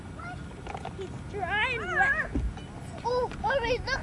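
High-pitched children's voices calling and shouting in short bursts, the words unclear, over a low steady rumble.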